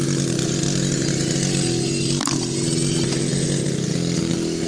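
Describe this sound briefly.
A small engine running steadily with an even drone, and a scattering of sharp clicks and snaps on top.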